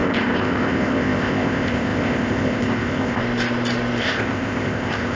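A steady low hum holding one constant pitch, with a couple of faint taps about two and a half seconds in.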